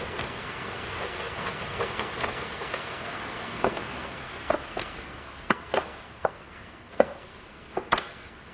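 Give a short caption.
Hand tools and a plastic engine cover on a Kia Rio's 1.4 engine being worked with: scattered sharp clicks and knocks as the cover bolts are undone and the cover is handled.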